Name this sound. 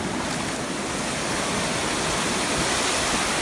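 ocean surf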